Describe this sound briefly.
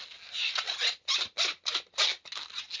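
Thin white 160 latex modelling balloon being twisted into a chain of small bubbles, the rubber squeaking and rubbing against itself in quick irregular runs with a few short pauses. The twists are given extra turns so they do not spin back loose.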